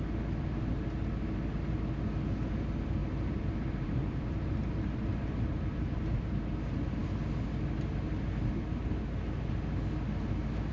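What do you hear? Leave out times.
Steady engine and road noise heard from inside a moving classic car: a constant low rumble with a steady hum.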